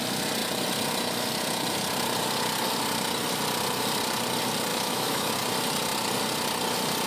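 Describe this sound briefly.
Outrigger boat's motor running steadily under way, mixed with the rush of wind and water.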